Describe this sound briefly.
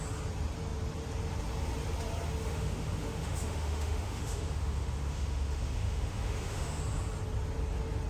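Truck's diesel engine droning, heard from inside the cab while driving.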